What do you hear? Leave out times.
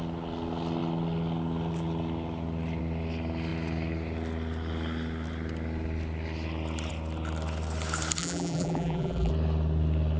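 An engine running steadily, a low hum whose pitch drifts slightly up and down, with a few faint clicks over it.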